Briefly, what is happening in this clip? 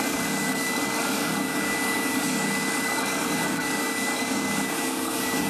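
Spindle sander running with a wooden hammer handle pressed against its sanding drum: a steady, loud machine whine with the rasp of wood being sanded.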